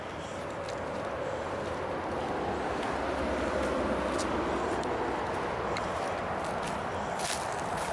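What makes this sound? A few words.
road traffic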